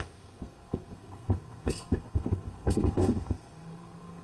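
A stamp being pressed and tapped onto an ink pad in its plastic case to ink it: a run of light taps and clicks, busiest and loudest about three seconds in.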